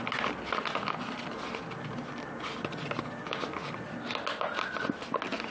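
Folded paper box being handled and pressed into shape: light paper crinkling and rustling with small taps, in two clusters, about half a second in and again near the end.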